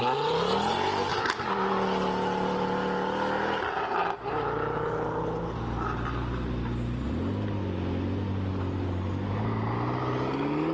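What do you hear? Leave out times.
Performance car engines accelerating hard as the cars drive off one after another. Each run is a rising pitch that drops sharply at every upshift, repeated several times.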